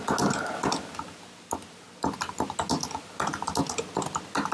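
Typing on a computer keyboard: quick, light key clicks in runs, with a short lull after about a second.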